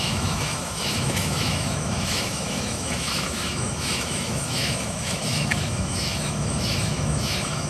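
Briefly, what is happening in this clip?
Night insects chirping in a faint, steady pulsing chorus.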